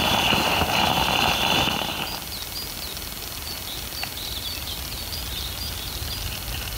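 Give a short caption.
Air rushing out of an inflatable sleeping pad's valve as the pad is squeezed and rolled up, with the crackle of its nylon fabric.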